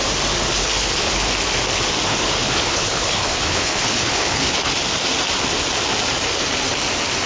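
Cucumber Falls' thin curtain of water falling and splashing onto wet rock, heard from right behind the falls: a steady, even hiss of water.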